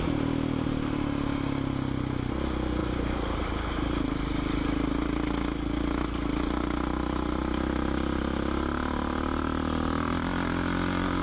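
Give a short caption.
Sport ATV engine running hard on a trail ride, its pitch dropping and climbing again a few times as the throttle is eased off and opened back up.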